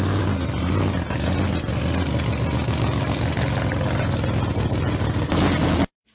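Loud engine running and revving, an intro sound clip that cuts off abruptly near the end.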